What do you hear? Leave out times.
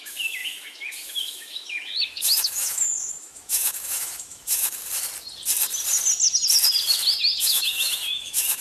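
Small birds chirping and calling in quick high glides.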